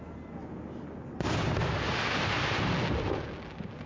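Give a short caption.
Large professional fireworks display.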